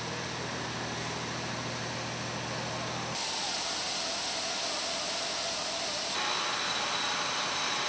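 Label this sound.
machinery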